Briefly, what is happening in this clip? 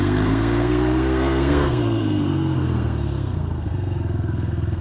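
Honda CRF150F trail bike's single-cylinder four-stroke engine running under way on a dirt track, its pitch climbing as it accelerates and dropping back at each gear change, several times over.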